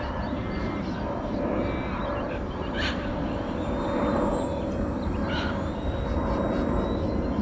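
Small electric RC airplane's motor and propeller droning faintly overhead, with a steady low rumble and three short high chirps spread through.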